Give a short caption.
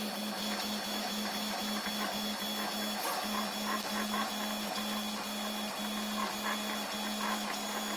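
Prusa i3 3D printer printing at 85 mm/s.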